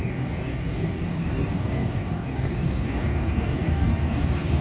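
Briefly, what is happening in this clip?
Pacific National 81 class diesel-electric locomotives hauling a container train approach, their engine rumble growing steadily louder.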